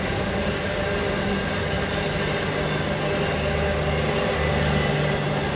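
Flatcars of a freight intermodal train loaded with truck trailers rolling past: a steady rumble of steel wheels on the rails.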